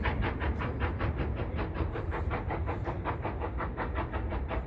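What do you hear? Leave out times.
Caledonian Railway 812 class 0-6-0 steam locomotive No. 828 pulling away, its exhaust beating in a quick, even rhythm.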